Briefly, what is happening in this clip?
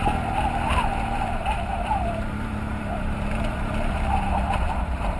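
BMW F800GS parallel-twin motorcycle engine running steadily under way, heard from the bike.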